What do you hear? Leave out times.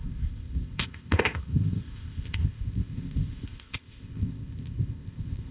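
Low, uneven wind rumble on the microphone, with scattered sharp clicks and taps.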